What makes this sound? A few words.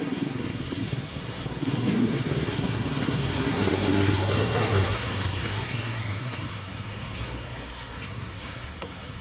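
vehicle engine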